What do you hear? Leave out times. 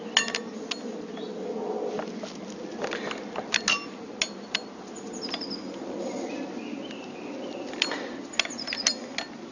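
Wrench and socket working on the flywheel bolts of a Toyota VVT-i engine to check that they are tight: scattered sharp metal clicks and knocks, a dozen or so at uneven intervals.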